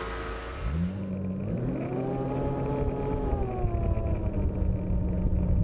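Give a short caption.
Snowmobile engine heard from on board a moving sled, over the rumble of the machine running along the trail.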